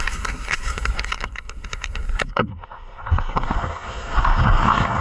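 Quick footsteps on a metal dock gangway, then a jump into the sea about three seconds in: a splash followed by churning, frothing water.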